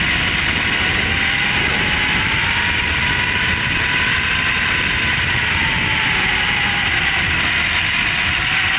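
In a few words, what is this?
RC car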